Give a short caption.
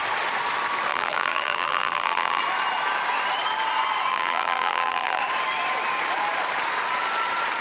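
A large audience applauding and cheering, with steady clapping and voices calling out over it.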